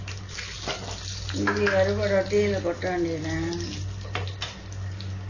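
Hot fat sizzling steadily in a small tempering pan on a gas burner, with a couple of light clicks. A voice speaks briefly in the middle.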